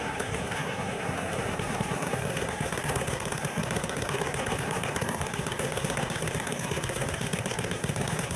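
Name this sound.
motorcycle engine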